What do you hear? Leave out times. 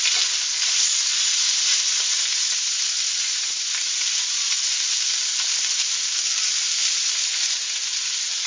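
Steak and pork sizzling on hot black iron griddle plates over a fire: a steady high hiss of fat frying, with now and then the light clicks of metal tongs turning the meat.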